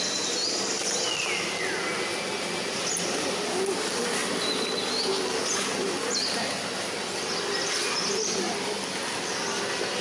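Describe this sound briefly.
Steady outdoor insect hum.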